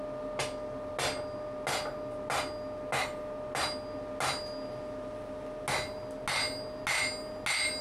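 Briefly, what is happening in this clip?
Hand hammer forging a red-hot bar on an anvil: a few light taps.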